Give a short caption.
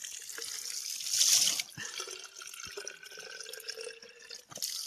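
Spring water running from a pipe spout into a bottle, the pitch of the pouring rising as the bottle fills.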